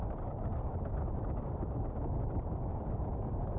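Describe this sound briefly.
Strong storm wind buffeting an action camera's microphone on a windsurf rig, a steady heavy rumble mixed with the rush of water as the board sails fast over chop.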